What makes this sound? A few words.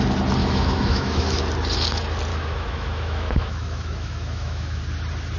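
car engine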